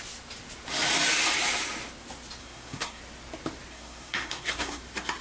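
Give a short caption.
Open sheet-metal battery charger case being handled and turned on a workbench.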